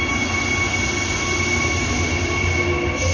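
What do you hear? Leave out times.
Korail Line 3 electric train pulling out past the platform screen doors.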